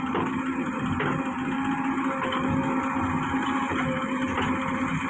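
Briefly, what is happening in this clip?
Diesel engines of a JCB 3DX backhoe loader and a farm tractor running.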